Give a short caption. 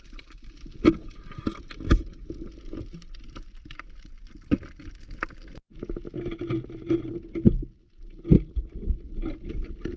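Underwater sound picked up by a camera below the surface: muffled rushing and gurgling water, with sharp knocks and clicks scattered throughout.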